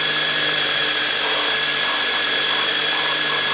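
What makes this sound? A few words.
belt grinder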